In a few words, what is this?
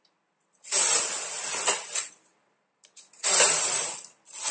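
knitting machine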